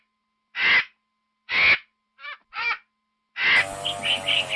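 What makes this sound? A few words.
bird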